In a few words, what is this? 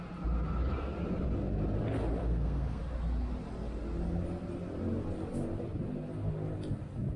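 car engine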